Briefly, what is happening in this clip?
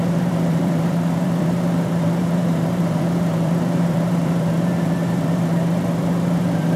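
Steady low hum with an even, fan-like hiss from induction heating equipment running.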